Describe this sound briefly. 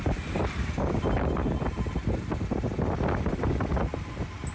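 Road and traffic noise while riding along a city street: a steady low engine hum under a rushing noise.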